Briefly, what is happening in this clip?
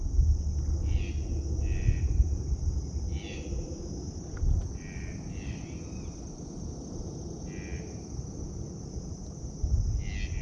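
Steady high-pitched insect chorus.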